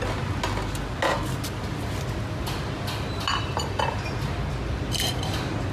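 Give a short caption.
Scattered knocks and clinks as a large catfish carcass is shifted and set down on a stainless steel table and wooden chopping block, over a steady low background hum.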